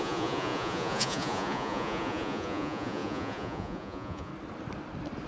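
Wind buffeting the climber's head-mounted camera microphone, a steady rushing noise that eases off after about four seconds, with a single sharp click about a second in.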